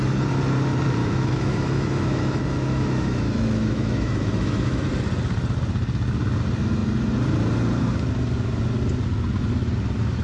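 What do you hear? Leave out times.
Quad (ATV) engine running as the quad is ridden off-road, its note holding mostly steady with small shifts in throttle.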